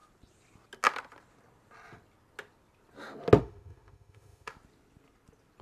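Handling sounds of a Wi-Fi router and its cables on a desk: scattered sharp clicks and knocks with a brief rustle, and one heavier thump about three and a half seconds in.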